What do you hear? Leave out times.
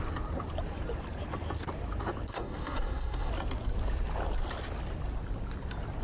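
Wind rumbling on the microphone over shallow water lapping at the shore.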